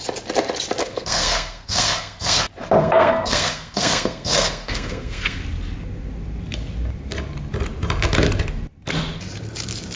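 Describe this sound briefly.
Blue electrical tape and an orange wrapping being peeled and torn off a machete handle in repeated short rips, with crinkling of the loose scraps.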